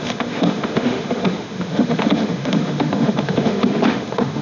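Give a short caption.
Flathead screwdriver tightening the screw of a Honda EU22i inverter generator's maintenance cover: a run of small, irregular clicks and scrapes as the blade turns in the screw head.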